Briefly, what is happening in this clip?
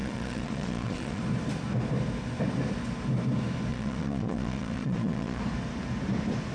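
Passenger train running, heard from inside the carriage: a steady low rumble with irregular low knocks and clatter from the wheels and car.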